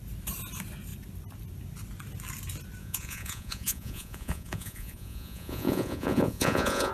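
Small clicks, taps and scrapes of metal tools and parts being handled, with a louder jangling clatter about six seconds in.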